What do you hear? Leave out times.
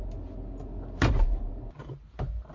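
A string of car-interior mechanism sounds.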